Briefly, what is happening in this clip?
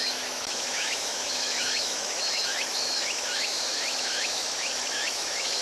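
Outdoor ambience of insects chirping in repeated pulses, over a faint steady low hum.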